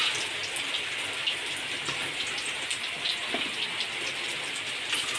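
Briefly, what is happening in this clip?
Hot oil sizzling steadily in a wok as fish fries.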